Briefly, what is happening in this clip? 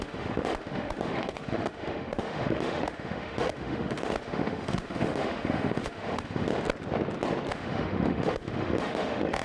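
A firework cake (box) going off.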